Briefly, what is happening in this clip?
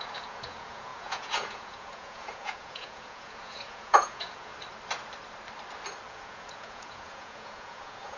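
Thin stainless steel wire being wound tightly around a wooden hammer handle, giving a few scattered small clicks and ticks as the wire is pulled and the coils are pushed together.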